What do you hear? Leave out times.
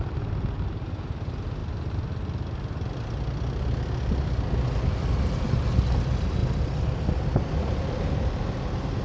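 Motorbike running along a city street, its engine and the road noise a steady drone throughout.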